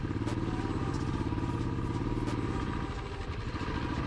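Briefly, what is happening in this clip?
Royal Enfield Classic 350's single-cylinder engine running while the motorcycle is ridden, with a steady, close-up thudding beat. The engine note rises and falls slightly as the rider works the throttle.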